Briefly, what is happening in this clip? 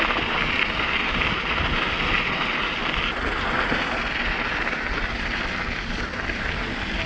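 Mountain bike's knobby tyres rolling over loose volcanic cinder, with wind on the microphone: a steady hiss and rumble.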